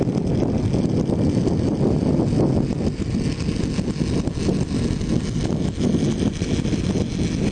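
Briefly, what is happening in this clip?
Heavy wind buffeting on a helmet-mounted GoPro's microphone while riding a motorcycle at road speed: a steady low rumble.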